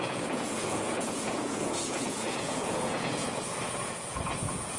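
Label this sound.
train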